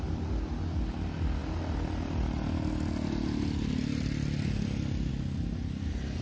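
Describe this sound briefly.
Motorcycles and cars of a convoy driving past with engines running in a steady low rumble.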